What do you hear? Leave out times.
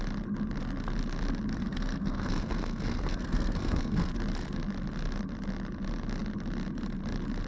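Bicycle riding over a rough grassy path: a steady rumble of tyres and frame rattle.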